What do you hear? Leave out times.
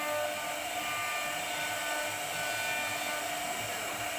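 CNC router spindle running with a carving bit cutting into a wooden panel: a loud, steady whine and cutting noise.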